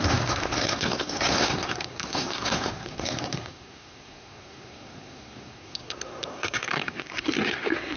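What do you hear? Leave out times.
Close-miked crunching and chewing of hard pretzel twists, in spells of crisp irregular crackles broken by short pauses.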